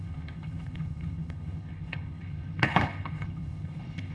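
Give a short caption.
Pieces of marinated tofu tipped from a plastic tray clatter into a nonstick frying pan in a few short spells.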